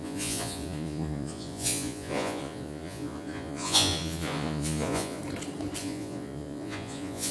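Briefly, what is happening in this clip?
Two baby monkeys chewing and crunching puffed corn snacks, with many small clicks and crunches.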